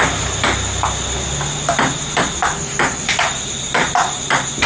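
Table tennis rally: the plastic ball clicks sharply off the paddles and the table, about a dozen clicks at an uneven pace of two to three a second. Insects chirr steadily behind.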